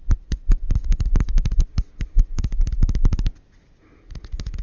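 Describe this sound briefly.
Close-miked ASMR rubbing and brushing: fast, dense scratchy strokes.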